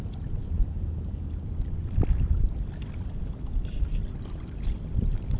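Wind rumbling on the microphone, a steady low buffeting, with a few faint clicks and a couple of louder knocks near the middle.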